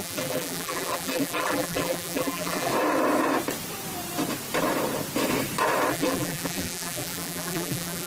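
Felt-tip pen drawing on paper: faint, irregular short strokes and taps of the nib, with a few longer strokes.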